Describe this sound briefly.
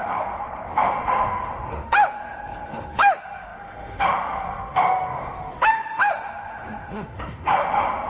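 Dog barking over and over.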